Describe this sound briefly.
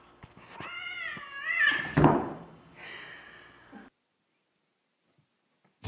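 A cat yowling in a wavering wail during a standoff.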